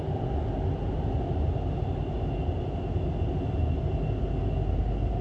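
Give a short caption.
Steady running noise inside a GTX-A train carriage travelling through a tunnel.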